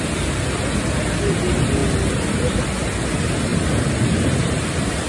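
Heavy rain falling, a steady dense hiss with no let-up.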